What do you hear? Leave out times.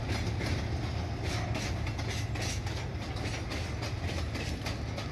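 SRT GE-class diesel-electric locomotive engine running as it hauls a train of oil tank wagons past.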